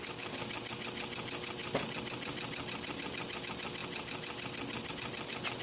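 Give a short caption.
Small single-cylinder oscillating model steam engine running on compressed air: a rapid, even chuffing of exhaust with a hiss.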